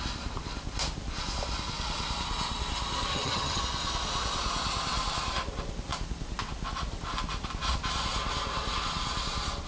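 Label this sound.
razor blade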